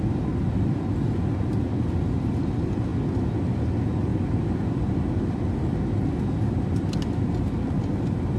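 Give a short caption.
Steady low cabin roar of an Airbus A321neo climbing out after takeoff, its engines at climb power, with a faint steady whine above the roar.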